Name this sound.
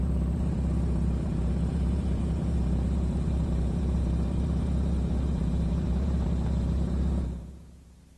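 hum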